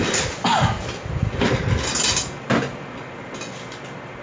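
Handling noises from an RC truck being worked on by hand: several sharp knocks and scrapes, one with a short squeak about a second in, then quiet room tone for the last second and a half.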